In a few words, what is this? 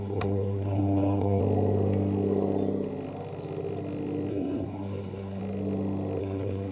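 engine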